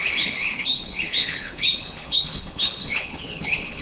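A bird chirping steadily in a quick, regular series of short, rising chirps, about three or four a second.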